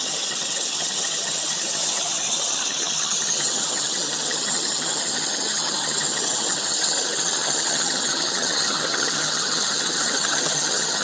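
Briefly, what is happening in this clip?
5-inch gauge live-steam model of a C2 Atlantic locomotive running along its track, giving off a steady hiss of steam.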